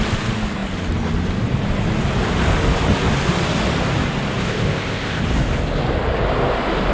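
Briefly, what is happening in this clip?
Off-road 4x4's engine running under load as it drives through deep mud ruts, its note rising and falling, with wind buffeting the roof-mounted microphone.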